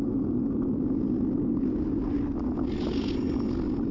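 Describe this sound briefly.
Steady wind and road rumble on the microphone of a camera riding on a moving bicycle.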